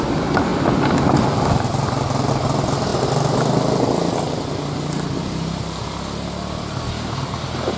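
A distant vehicle's low engine hum that fades away from about halfway through, with a few faint ticks in the first second or so.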